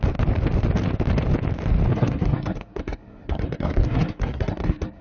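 Storm wind buffeting the microphone: a heavy, rough rumble that comes and goes in gusts, easing off briefly about three seconds in.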